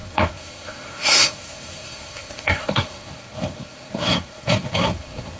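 A small flat slate tile handled on a stone block: two sharp clacks early, a short scrape about a second in, another pair of clacks a little after three seconds, then softer sliding and rubbing as it is set in place.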